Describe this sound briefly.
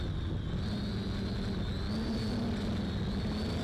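Four 1000 kV brushless motors and unbalanced propellers of an H-frame FPV quadcopter in flight, heard from on board. The whine rises and falls in pitch over and over as the throttle changes.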